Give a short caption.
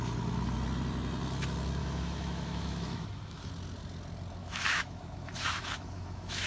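Wind buffeting the phone's microphone in an uneven low rumble that swells and eases.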